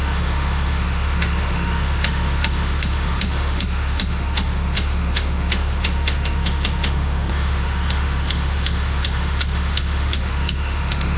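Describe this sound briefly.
Hand ratchet clicking in quick runs as the turbo oil supply line fittings are tightened.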